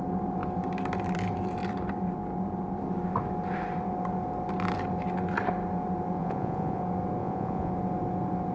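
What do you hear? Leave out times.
A steady hum with occasional sharp clicks and knocks from handling.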